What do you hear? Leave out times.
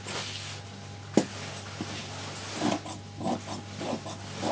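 Dressmaking shears cutting through sequinned net lace.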